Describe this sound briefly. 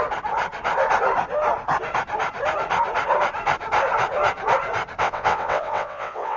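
A dog panting rapidly and steadily, with short whines and yips over the panting.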